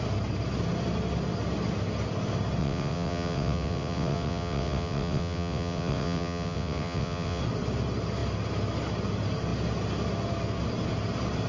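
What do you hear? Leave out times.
Motorboat engine running steadily under way, a constant low drone mixed with the rush of water and wind from the boat's wake.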